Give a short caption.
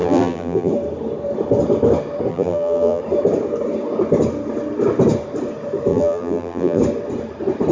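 Ride inside a Vancouver SkyTrain car, a driverless metro train with linear induction motors, moving along the elevated guideway. The car gives a steady running rumble with a constant mid-pitched hum, broken by frequent wheel clicks and knocks over the track.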